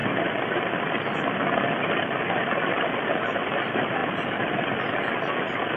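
Heavy rain falling steadily on a flooded lawn and trees, a constant even rush of noise.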